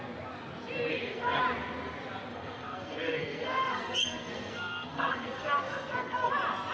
Iris St, Kiryat Ono, Israel - Jewish Leil Seder durnig quarantine April 2020
Jewish Leil Seder durnig quarantine April 2020
מחוז תל אביב, ישראל